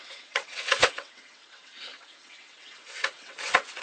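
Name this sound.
knife chopping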